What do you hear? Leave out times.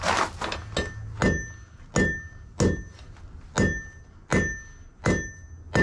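Hand hammer striking a red-hot steel bar on the face of an Alec Steele anvil.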